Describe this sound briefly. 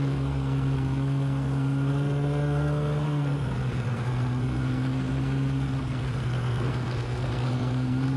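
Arctic Cat snowmobile engine running under way. Its pitch holds steady.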